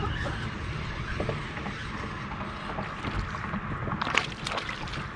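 Wind rumbling on the microphone out on open water, with water lapping at the boat and a few sharp clicks a little past four seconds in.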